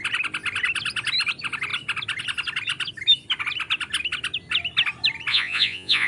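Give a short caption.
Dense, unbroken chattering of several bulbuls at once: rapid overlapping chirps and trills of yellow-vented bulbuls mixed with ruby-throated and black-headed bulbul calls, played as a bird-trapping lure.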